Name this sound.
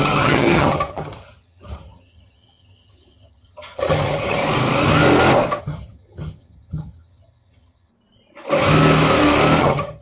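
sewing machine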